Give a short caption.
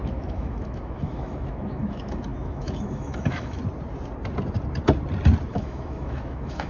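Scattered sharp clicks and knocks of plastic and cable being handled as the battery's red positive-terminal cable and its plastic cover are moved aside.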